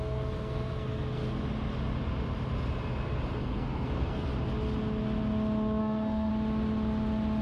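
Claas Lexion 430 combine harvester running under load while threshing rapeseed: a steady, dense machine drone with a constant hum. It grows a little louder over the last few seconds as the combine passes close by.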